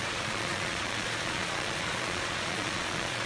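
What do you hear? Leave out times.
Nutrient solution pouring steadily over a waterfall weir into a stainless-steel hydroponic channel, a constant rushing splash, with a low steady hum underneath.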